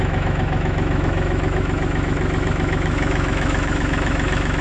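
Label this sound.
tractor engine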